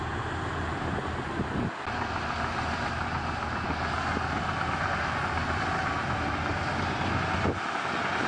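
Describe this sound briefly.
Shantui DH17C2 crawler bulldozer's diesel engine running steadily under load while pushing dirt.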